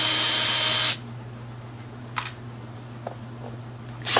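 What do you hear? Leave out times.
Cordless drill-driver with a Torx bit backing out the cover screws of a hard drive.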